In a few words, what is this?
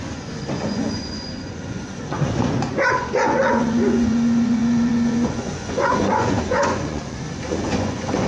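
dog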